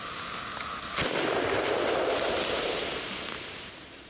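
An aerosol can packed with potassium nitrate and sugar rocket fuel firing: a hiss as it ignites, then a sharp bang about a second in as the thin can bursts, followed by a loud rushing hiss of burning fuel that fades away.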